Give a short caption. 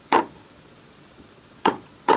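Hammer striking a chisel to cut a notch in a wooden board.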